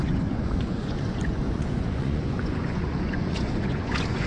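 Steady low rumble of water rushing out of the dam spillway, mixed with wind buffeting the microphone, with a few light clicks near the end.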